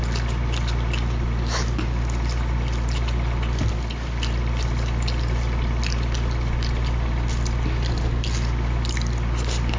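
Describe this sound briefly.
Close-miked eating sounds: two people slurping and chewing noodles, with wet mouth sounds and light fork clicks, over a steady low hum.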